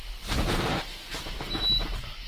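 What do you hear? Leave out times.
A rustle and faint clicks of handling.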